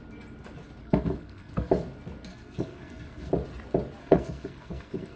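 A spoon stirring thick, sticky peanut butter fudge mixture with mini marshmallows in a pot, giving soft, irregular scrapes and knocks against the pot that start about half a second in.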